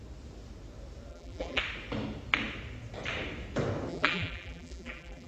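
Carom billiard balls on a 5-pin table: a cue strike, then a run of about seven or eight sharp clicks and duller knocks over some four seconds, starting about a second in, as the balls hit each other and rebound off the cushions.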